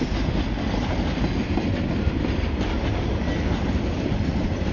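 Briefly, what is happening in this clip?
Container flat wagons of a long freight train rolling past, their steel wheels running over the rails in a steady, continuous rolling noise.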